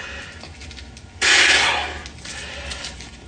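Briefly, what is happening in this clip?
A man's forceful breaths as he strains to bend a fork by hand.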